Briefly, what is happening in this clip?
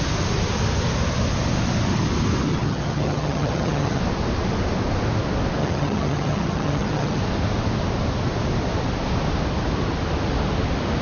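Steady rushing of a waterfall close by: an even, unbroken hiss with no separate splashes.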